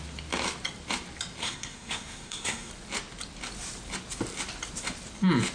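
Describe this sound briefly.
Chewing of a crunchy unripe green almond fruit: a run of small irregular crunches that starts right after the bite.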